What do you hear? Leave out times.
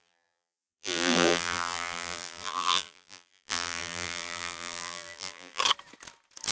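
Plastic bag of Postcrete rustling and crinkling as the dry mix pours out of it into a water-filled post hole, a steady hiss, broken by several sudden stops.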